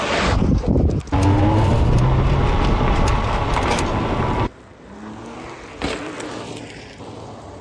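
Electric-converted 1971 Vespa Primavera with a rear hub motor riding on pavement: tyre and wind rush swells as it passes about a second in, then a loud steady road rush with a thin steady whine. This cuts off suddenly about halfway through to quieter, softer riding noise.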